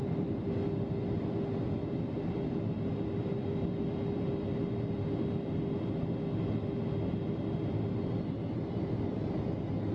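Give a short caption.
Cabin noise of a Boeing 777-300 in flight after takeoff: the jet engines' steady drone and rushing airflow, with a constant hum.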